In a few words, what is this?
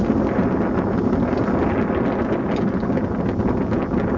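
wind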